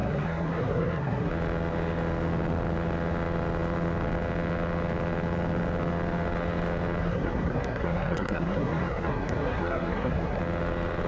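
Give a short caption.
Bajaj Pulsar NS200's single-cylinder engine running loud through an aftermarket Akrapovic exhaust with the dB killer removed, under hard acceleration at high speed.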